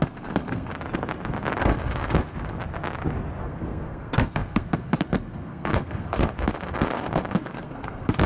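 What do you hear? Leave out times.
Fireworks bursting in quick succession.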